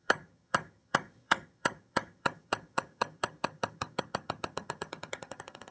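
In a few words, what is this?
ping-pong ball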